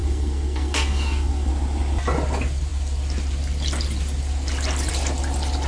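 Water poured from a glass jug over boiled dough pieces in a plastic colander, trickling and dripping through into a tray below in the second half. A sharp knock comes about half a second in, over a steady low hum.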